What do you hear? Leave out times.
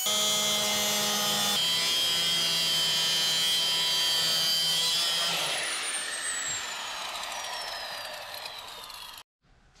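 Handheld electric circular saw (a small marble-cutter type) cutting through an acrylic (mica) sheet. The motor's whine is loud and continuous, and its pitch drops and wavers as the blade is pushed into the cut.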